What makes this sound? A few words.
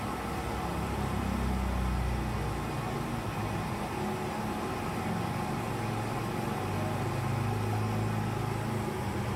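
milling machine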